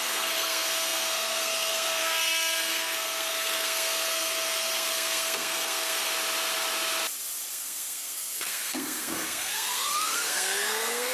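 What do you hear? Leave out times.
High-frequency spindles of a CNC woodworking machining center running with a steady whine and hiss while machining a wooden face-frame stile.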